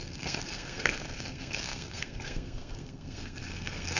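Plastic bubble wrap crinkling and rustling as it is handled and unwrapped, with a few sharp crackles and a louder rustle near the end.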